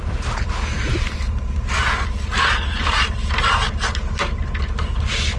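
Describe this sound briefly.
Long-handled snow roof rake scraping and rubbing as it is handled and pulled through snow, in a few uneven rasping strokes over a steady low rumble.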